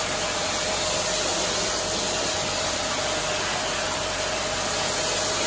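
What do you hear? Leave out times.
Pressure washer jet spraying water onto a wet shaggy rug: a steady hiss of spray, with an even tone running under it throughout.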